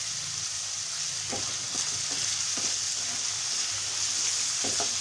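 Mixed vegetables sizzling gently in oil in a kadhai over a low flame, a steady high hiss. A few short scrapes of a spatula stirring them.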